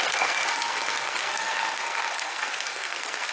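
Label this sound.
audience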